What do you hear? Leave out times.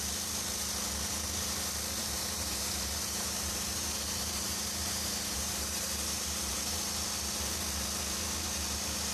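DOFF steam-cleaning lance hissing steadily as a jet of superheated steam plays over a stone window sill, over the constant low hum of the cleaning machine's engine.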